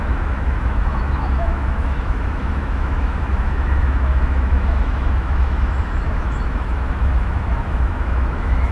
Binckhorst, Laak, The Netherlands - by the train tracks
recorded with binaural DPA mics and Edirol R-44